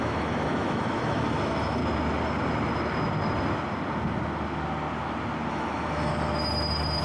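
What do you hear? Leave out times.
JR Kyushu KiHa 66/67 diesel multiple unit pulling into the platform, its engine and wheel rumble growing steadily louder as it approaches.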